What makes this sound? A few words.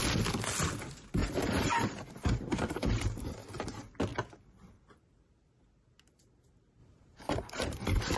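handling noise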